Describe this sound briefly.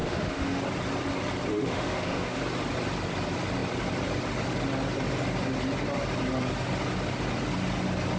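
Steady low mechanical hum, several even tones held without change.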